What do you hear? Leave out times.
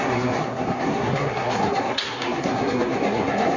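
Plastic extrusion blow-moulding machinery running, a steady mechanical drone with a constant whine and light rattling.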